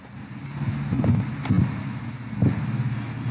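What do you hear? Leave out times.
A low rumble with a steady hum, broken by a few sharp knocks.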